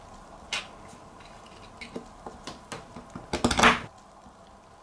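Small steel handbrake parts, a ratchet adjuster and its friction spring clip, clicking and clinking together as they are handled and the clip is fitted onto the ratchet. One click comes about a second in, then a run of light clicks, and the loudest cluster comes near the four-second mark.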